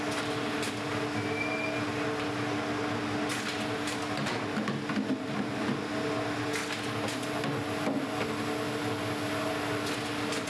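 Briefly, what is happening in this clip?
Bottle leak tester and its conveyor running with 4-litre plastic jugs: a steady hum with several held tones.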